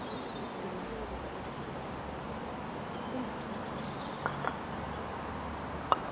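A croquet mallet strikes the ball with a single sharp knock, followed about a third of a second later by a second, softer knock. Two faint clicks come just over a second before the stroke, over a steady outdoor background hiss.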